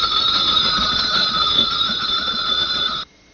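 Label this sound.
bells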